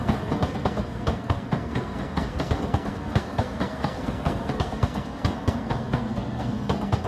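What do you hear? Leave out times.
A JR Kyushu 883 series "Sonic" electric train passing, its wheels clicking in a quick, regular rhythm over rail joints and points, over a steady rumble.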